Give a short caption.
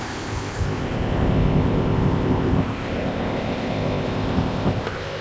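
Waterfall and rapids: a loud, even rush of falling water.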